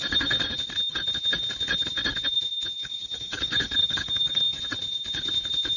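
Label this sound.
hand bell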